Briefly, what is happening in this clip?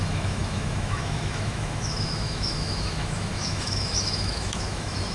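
Outdoor ambience.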